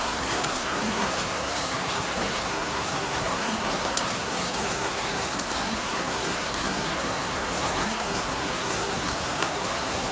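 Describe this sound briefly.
Steady rain sound, an even hiss with scattered patter of drops, used as the masking track of a subliminal recording. Faint, low speech lies buried beneath it.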